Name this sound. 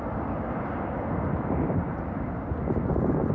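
jet airliner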